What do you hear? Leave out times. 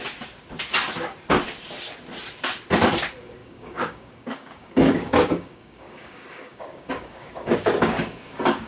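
Irregular knocks and clunks of objects being handled in a kitchen, a dozen or so scattered through the stretch with quiet gaps between them.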